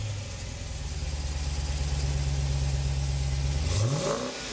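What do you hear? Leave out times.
2011 Dodge Challenger SRT8 392's 6.4-litre HEMI V8 idling through its stock exhaust.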